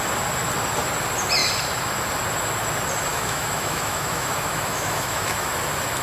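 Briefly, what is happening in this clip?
Forest ambience: a steady high-pitched insect drone over a soft background hiss, with short falling chirps now and then.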